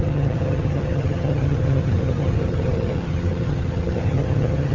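New Holland 3630 tractor's three-cylinder diesel engine running steadily at high revs under load in second high gear, heard from the driver's seat, with a steady whine over the engine note.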